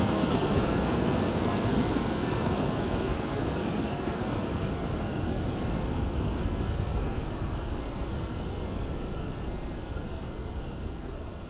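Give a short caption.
Steady, loud rushing roar of a burning Estes black-powder model rocket engine's exhaust.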